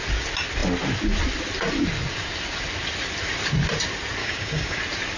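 Meat sizzling faintly on a tabletop electric grill, with three sharp clicks of chopsticks or tongs against bowls and the grill plate, about one, two and four seconds in.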